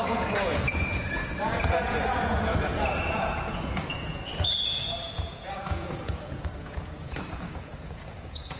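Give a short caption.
Handball play on a sports-hall floor: the ball bouncing, sneakers giving short high squeaks, and players shouting, all echoing in the hall.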